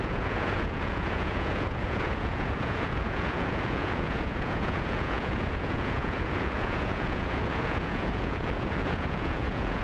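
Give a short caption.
Steady wind noise buffeting the microphone of a GoPro action camera on a moving Yamaha Tricity scooter, with the ride's road noise underneath.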